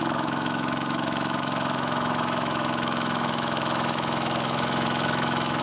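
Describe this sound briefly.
Single-cylinder diesel engine of a Kubota two-wheel walking tractor running steadily under load as it hauls a trailer of rice sacks.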